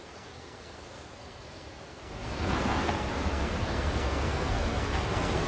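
Waterfall: a steady rush of falling water that grows much louder about two seconds in, with a deep rumble underneath.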